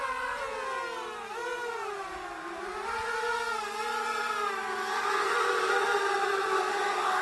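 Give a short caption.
An inverted-motor mini hexacopter's brushless motors and propellers whine, the pitch wavering up and down as the throttle changes while it comes down and lands.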